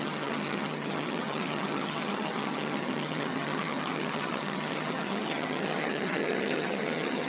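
Steady, loud background noise of roadside traffic, an even hiss-like rush with no distinct events.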